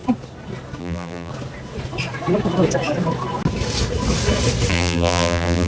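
Thin plastic produce bag rustling and crinkling as onions are picked into it, louder in the second half, with faint voices and a low steady hum in the background.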